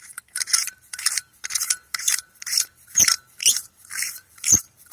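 A metal cigarette lighter socket housing and its sleeve being twisted and handled in the fingers, giving a run of about ten short metallic scrapes and clicks. Two sharper clicks, one about halfway through and one near the end, are the loudest.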